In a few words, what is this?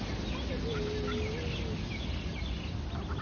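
duckling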